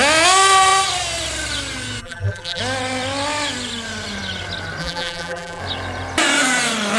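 HPI Trophy 3.5 nitro buggy's small two-stroke glow engine revving as the buggy laps an asphalt track, its pitch rising and falling with the throttle. About six seconds in it gets abruptly louder, with quick blips of the throttle.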